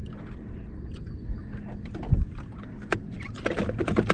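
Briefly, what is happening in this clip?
Small boat rocking on choppy water: water sloshing against the hull, with a few hollow knocks.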